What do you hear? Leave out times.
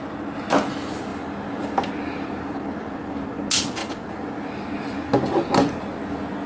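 Scattered light clicks and knocks of objects being handled, about eight in all.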